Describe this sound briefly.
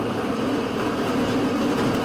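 Engine of the rail vehicle running steadily as it travels along the track, with a few sharp clicks now and then.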